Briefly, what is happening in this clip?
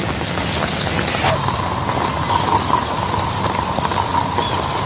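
Outdoor field ambience: a steady hiss with scattered short bird chirps and light clicking footsteps and handling noises in wet mud.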